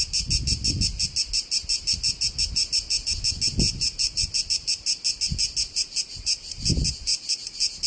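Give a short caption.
Cicadas singing: a continuous high-pitched buzz made of rapid, even pulses that does not let up. Irregular low rumbling runs underneath.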